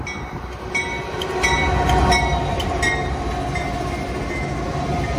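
Norfolk Southern diesel locomotive passing close by, its rumble building to a peak about two seconds in, then double-stack intermodal well cars rolling past. Wheels on the rail give a series of sharp metallic clicks with brief ringing as the locomotive goes by.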